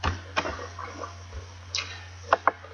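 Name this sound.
computer keyboard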